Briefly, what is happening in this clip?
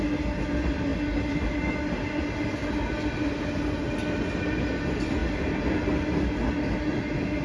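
Freight train of tank cars rolling steadily past at speed: continuous rumble and rush of steel wheels on rail, with a steady low tone running through it.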